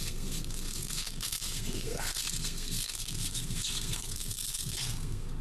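Plastic bubble wrap crinkling and crackling as hands handle it and pull it open, with irregular sharp crackles throughout.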